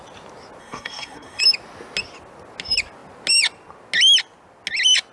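A bird calling repeatedly: about seven short notes, each rising and falling in pitch, coming faster and louder until just past four and a half seconds in.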